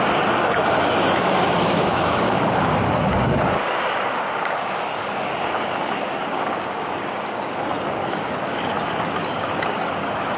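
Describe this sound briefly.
Steady rumble of an approaching Union Pacific double-stack freight train's diesel locomotive.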